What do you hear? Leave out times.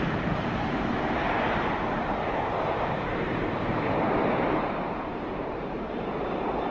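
Jet airliner engines running.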